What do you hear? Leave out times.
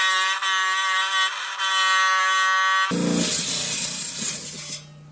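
Band saw cutting through an ammonite fossil: the blade grinds through the stone.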